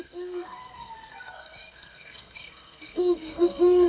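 Owl hooting softly: a single hoot near the start, then a quick run of three or four hoots in the last second.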